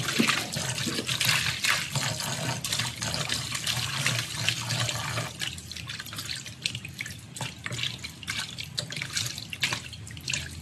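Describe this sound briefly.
Tap water running into a plastic bowl of leafy greens in a sink, with hands swishing and splashing the greens in the water.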